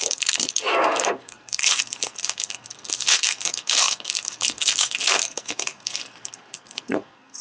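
Plastic wrapping on a trading-card box crinkling and tearing in repeated crackly bursts as the box is opened and the cards handled.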